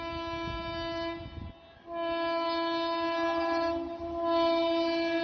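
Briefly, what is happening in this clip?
WAP-7 electric locomotive sounding its horn in two long blasts.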